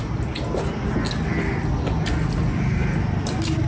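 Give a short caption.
Hand-eating rice and meat from brass plates.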